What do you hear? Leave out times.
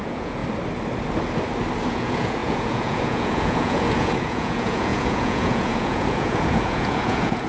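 Northern passenger multiple-unit train running along the track past the platform.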